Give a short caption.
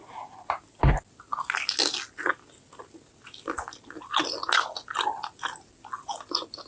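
Crunchy biting and chewing of crispy guobaorou (Korean-Chinese fried pork in a crackly potato-starch batter), close to the microphone.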